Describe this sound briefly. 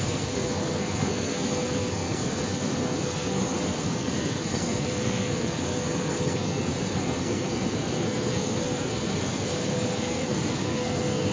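Steady mechanical drone of machinery running, with a faint constant hum.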